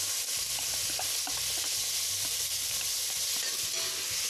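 Paneer cubes sizzling as they fry in a hot pot. A spatula stirs them, with a scattering of short clicks and scrapes against the metal.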